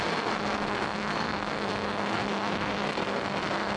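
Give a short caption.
Onboard sound of a Durafly Tundra electric RC plane in flight.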